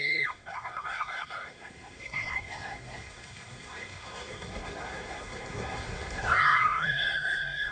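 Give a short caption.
Riders screaming on a moving fairground ride.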